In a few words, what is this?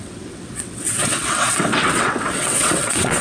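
book pages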